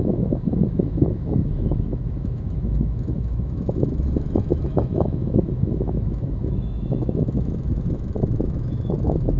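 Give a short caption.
Steady low rumble of a car's engine and tyres heard from inside the cabin while crawling in dense traffic.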